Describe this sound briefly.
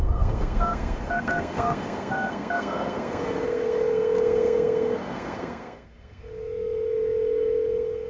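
Telephone call being placed.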